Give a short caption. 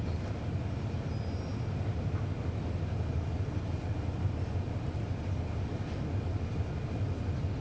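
Steady low rumble of a 2012 NABI 416.15 (40-SFW) transit bus heard from inside the cabin, its Cummins ISL9 inline-six diesel running evenly with the near-silent ZF Ecolife automatic transmission.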